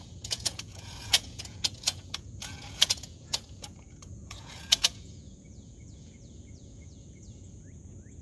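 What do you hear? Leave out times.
Outdoor ambience.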